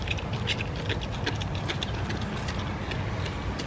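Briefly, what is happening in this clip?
A Shiba dog chewing and gnawing a chunk of wild boar meat.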